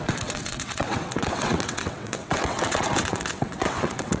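Consumer fireworks going off: an irregular run of sharp bangs and crackling pops.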